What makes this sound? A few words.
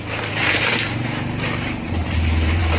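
bubble wrap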